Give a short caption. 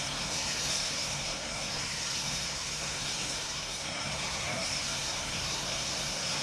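Jet aircraft engines running, a steady high whine over a constant rush.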